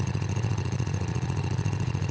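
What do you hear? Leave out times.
Spartan riding mower running with its cutting deck engaged: the engine and the belt-driven deck pulleys turning at a steady speed, a continuous hum.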